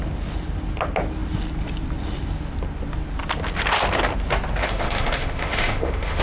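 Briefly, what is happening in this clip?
Handling of paper picture cards: a few light clicks and taps as the cards are taken down from a chart.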